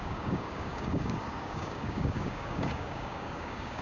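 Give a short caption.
Handling noise and low rumbling as a car's doors are worked by hand.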